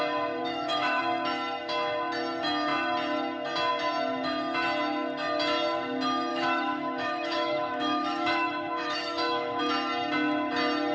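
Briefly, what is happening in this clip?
Church bells ringing.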